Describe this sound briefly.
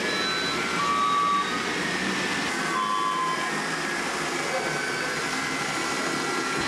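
Motorised toy dogs whirring steadily as they travel down a wooden floor track, over a continuous hubbub of people talking.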